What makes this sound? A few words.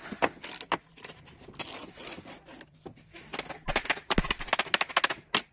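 hand tools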